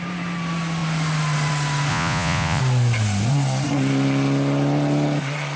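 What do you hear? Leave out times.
Rally car engine driven hard on a stage, its pitch repeatedly climbing under acceleration and dropping at each gear change or lift. It fades and swells as the car passes, with abrupt cuts between passes.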